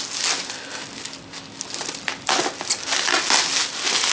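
Plastic bubble wrap crinkling and crackling as it is squeezed and cut open with scissors. It is quieter at first and grows louder and denser with sharp snaps about halfway through.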